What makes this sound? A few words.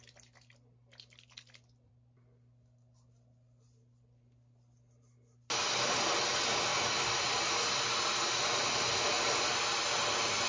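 hair dryer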